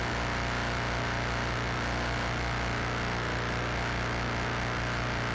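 Predator 212cc single-cylinder four-stroke engine running at a steady speed, loud and unchanging, as it drives the canoe through the water via its inboard shaft and propeller.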